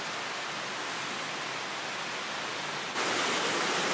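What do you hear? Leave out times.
Steady rush of a mountain stream and waterfall.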